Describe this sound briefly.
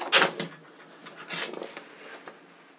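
Packaging and a cloth gaming mousepad being handled during an unboxing.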